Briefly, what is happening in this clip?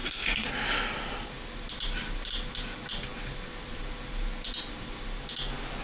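Computer mouse buttons and keyboard keys clicking at an irregular pace, about a dozen sharp clicks over a faint steady hum.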